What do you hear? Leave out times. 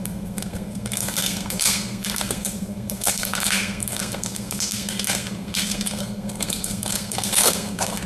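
Paper wrapper of a piece of bubble gum being peeled open and unfolded by hand.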